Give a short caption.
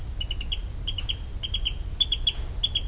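Baby poultry peeping softly, short high peeps in quick twos and threes, over a low steady hum.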